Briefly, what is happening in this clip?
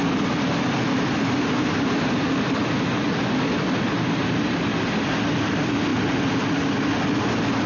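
Freight train of open-top wagons rolling steadily past: a continuous rumble and rattle of wheels on the rails that stays at one level throughout.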